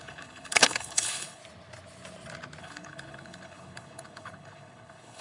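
Small metallic clicks and taps of a screwdriver working a clamp on a car's rubber air-intake hose, with one sharper click about a second in and fainter ticks after it.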